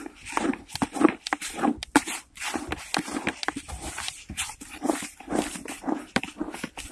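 Dry carp groundbait (sunflower and chocolate flavour) being stirred and kneaded with water by hand in a bucket: a rapid, irregular run of short rustling, crunching strokes.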